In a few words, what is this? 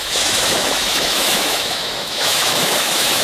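waves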